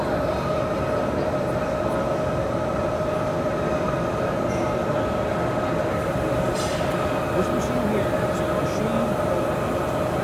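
TRUMPF TruPrint 3000 laser metal fusion printer running during a build, a steady mechanical hum with a constant high tone.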